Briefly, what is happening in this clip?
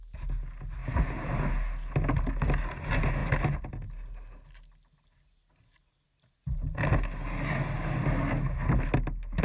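Loud rushing noise with a heavy low rumble from wind and water around a small boat on the river, broken by a few knocks.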